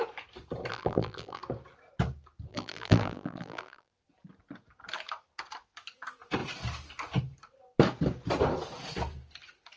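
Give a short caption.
Cardboard shipping box and boxed firework batteries being handled: irregular rustling, scraping and knocking of cardboard packaging, in several bursts broken by short silences.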